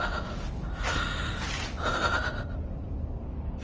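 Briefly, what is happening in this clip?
A woman's voice breathing hard: four ragged, breathy pants.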